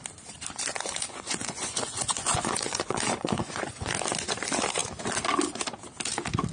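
Folded paper inserts, an instruction leaflet and a poster, being handled and unfolded: irregular paper crinkling and rustling that starts faintly and turns busy about half a second in.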